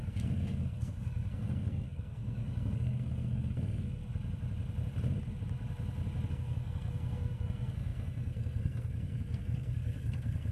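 Four-wheeler (ATV) engine running steadily at low revs as the machine crawls over a rock ledge.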